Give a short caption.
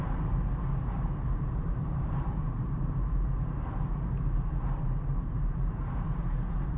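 Steady low rumble of a car on the move, heard from inside the cabin: engine and tyre noise on the road surface, with a few faint short knocks now and then.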